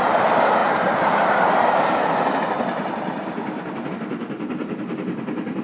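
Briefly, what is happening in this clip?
Steam-hauled trains running past on the rails, wheels clattering over the rail joints. The sound swells and fades as the trains pass.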